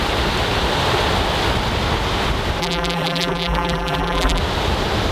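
Small waves washing onto a sandy beach in a steady hiss, with wind rumbling on the microphone.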